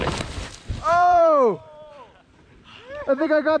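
A man's loud drawn-out yell, rising then falling in pitch, as a snowboarder crashes into a small tree. From about three seconds in comes a quick run of laughter.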